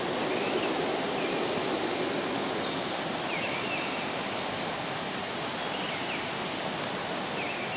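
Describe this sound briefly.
Goldcrests calling: short, very high, thin notes repeated at irregular intervals over a faint, steady background hiss of woodland air.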